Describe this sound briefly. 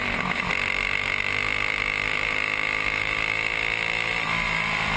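Single-cylinder four-stroke Honda GX200-clone kart engine at racing speed.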